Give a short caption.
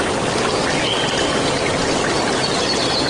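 Steady rushing water, with short high chirps recurring over it throughout.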